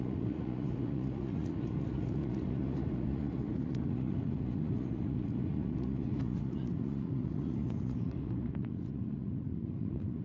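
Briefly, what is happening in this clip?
Boeing 737 cabin noise in flight: a loud, steady rumble of the engines and airflow, heard from inside the cabin.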